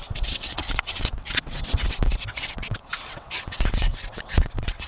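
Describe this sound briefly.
Brass wire brush scrubbed hard and fast over an old, rusty brake caliper to clean off rust and brake dust before painting: a rough, rapid scratching and scraping of bristles on metal, with sharper clicks along the way.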